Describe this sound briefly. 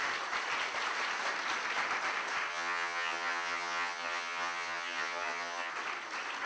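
A room audience applauding.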